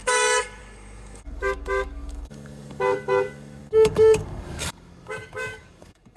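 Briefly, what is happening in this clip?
Car horns of several different cars pressed one after another, among them a 2011 Kia Sorento and a 2015 Volkswagen Golf. Mostly short honks in pairs and quick bursts of two to four.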